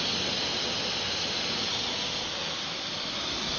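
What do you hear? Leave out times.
Canister pet blow dryer running, blowing air through its hose and nozzle with a steady rushing hiss and a high motor whine.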